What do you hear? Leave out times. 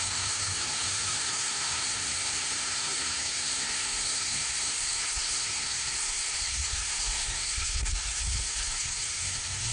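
Water from a garden-hose spray nozzle running steadily into a plastic pump-sprayer tank, a hissing rush.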